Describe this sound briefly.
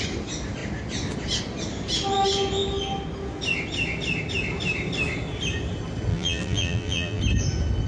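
Birds chirping.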